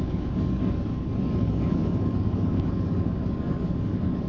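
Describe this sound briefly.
Two Shvetsov ASh-62IR nine-cylinder air-cooled radial engines and their propellers drone steadily, heard from inside the Lisunov Li-2's cabin.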